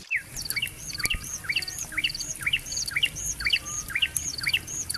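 A bird calling over and over, about twice a second, each call a short rising chirp, over a faint steady triple-ticking like insects at night. A single sharp thump about one and a half seconds in.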